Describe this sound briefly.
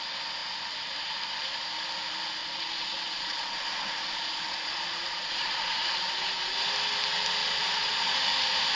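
Arctic Cat ZR 6000 El Tigre snowmobile under way across snow, its two-stroke engine and track running under a steady rushing of wind and machine noise.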